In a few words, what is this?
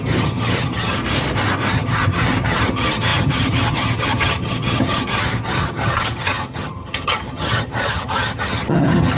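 steel wool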